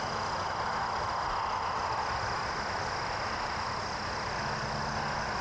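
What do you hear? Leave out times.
Wetland ambience: a steady high-pitched insect drone, with a continuous hiss of background noise and a low steady hum underneath.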